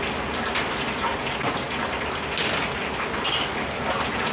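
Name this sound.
kitchen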